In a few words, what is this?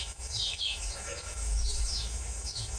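bird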